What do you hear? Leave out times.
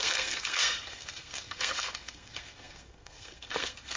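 A paper envelope being torn open and its card drawn out.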